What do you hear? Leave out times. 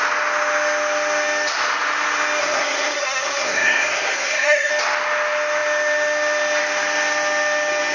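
CNC router's auto-tool-change spindle running with a steady whine, while the machine's axis motors move the gantry.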